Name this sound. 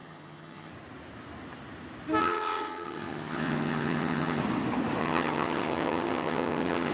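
freight train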